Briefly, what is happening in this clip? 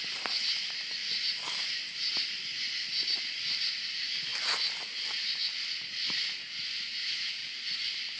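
A steady, high-pitched chorus of night insects.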